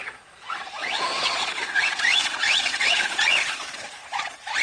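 Electric radio-controlled car's motor whining in short rising sweeps, repeated several times in quick succession as its speed goes up and down.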